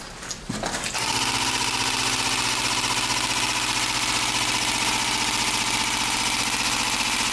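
AK-style airsoft electric rifle (AEG) firing one long full-auto burst: a rapid, even buzzing rattle of the gearbox cycling that starts about half a second in and stops abruptly about six and a half seconds later.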